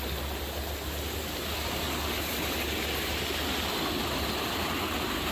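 Sea waves washing onto a stony beach: a steady rush of surf that swells slightly midway. A low rumble of wind on the microphone runs underneath.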